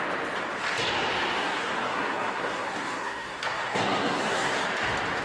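Ice hockey play in an echoing rink: a steady, noisy wash of skates scraping the ice, broken by a few short knocks of sticks and puck.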